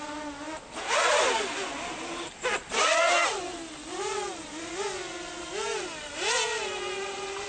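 Electric motor and propeller whine of a small radio-controlled aircraft in flight, its pitch rising and falling with the throttle. Two sharp throttle bursts come about a half and two and a half seconds in; after that the whine swells and dips roughly once a second.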